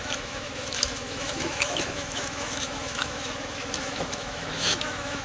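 Flies buzzing steadily around the food, with a few faint ticks scattered through.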